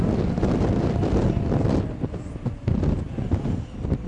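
Wind buffeting the microphone, a heavy low rumble with a vehicle running underneath it. It eases off about halfway through.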